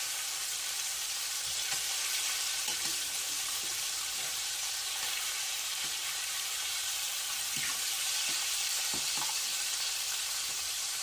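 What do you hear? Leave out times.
Flour-dredged pork neck bones sizzling steadily as they shallow-fry in hot oil in a skillet. A few sharp clicks of a metal fork against the pan as the pieces are turned.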